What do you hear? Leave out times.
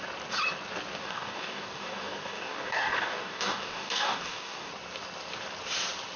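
A metal spatula scraping and clanking against a wok as a soupy curry is stirred.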